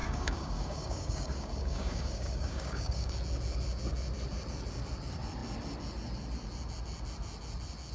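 Steady, high-pitched chirring of insects, with a low rumble underneath.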